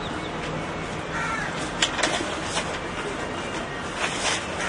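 Sheets of paper rustling and flicking as a stack of documents is leafed through by hand, over a steady low background, with a bird calling faintly about a second in.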